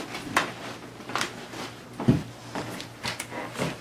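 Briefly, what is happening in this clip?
Irregular knocks and clatter of a person moving about a small room, about half a dozen louder knocks spread unevenly.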